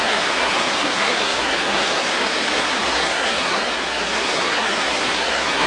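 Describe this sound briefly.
Buttermilk Falls cascading in full flow over its stepped rock ledges, swollen after days of rain: a steady, even rush of falling water.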